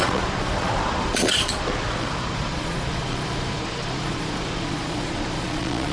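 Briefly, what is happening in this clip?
Scattered metallic clicks and knocks of hand tools against a motorcycle carburetor bank over a steady hum.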